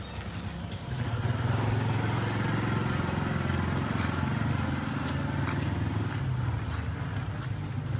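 An engine running steadily, growing louder about a second in and then holding, with faint footsteps ticking over it.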